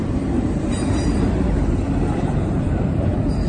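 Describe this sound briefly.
Loaded autorack freight cars of a CSX train rolling past close by: a steady, loud rumble of steel wheels on rail, with a few brief high-pitched wheel squeals.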